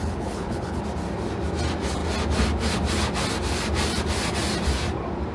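Pad of 0000 steel wool, wetted with diluted ammonia window cleaner, rubbed back and forth along the grain on the old finish of a quarter-sawn oak shelf to break down grease and dirt. The quick scratchy strokes get louder about a second in and stop shortly before the end.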